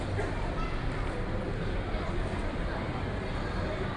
Banqiao District, New Taipei City - At the station mall
10 November 2012, 14:58